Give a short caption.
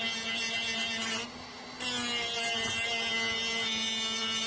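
Handheld rotary tool with a small grinding disc running at speed, a steady high whine, as it grinds down the thin steel shaft of a battery toothbrush.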